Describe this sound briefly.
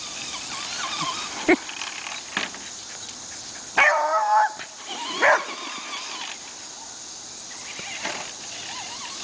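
Beagle barking in short bursts while chasing a radio-controlled truck.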